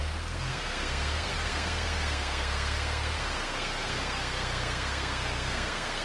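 Heavy tropical rain pouring steadily in a dense, even hiss. Underneath it runs the low rumble of a pickup truck's engine, which stops about five and a half seconds in.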